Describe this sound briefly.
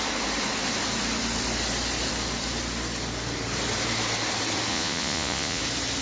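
Plastic-flake dryer and its blower running steadily: a loud even rush of air through the ducting and cyclone over a steady motor hum.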